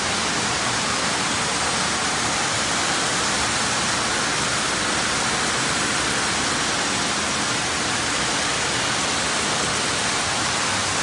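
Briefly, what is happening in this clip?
Several Lionel toy trains running together on metal three-rail track, a steady whirring rush of wheels and motors that holds at one level throughout.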